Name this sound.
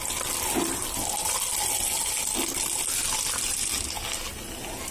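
pouring milk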